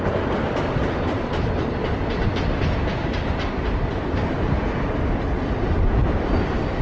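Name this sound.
freight train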